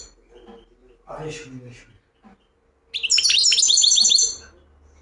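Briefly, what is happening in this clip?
European goldfinch singing.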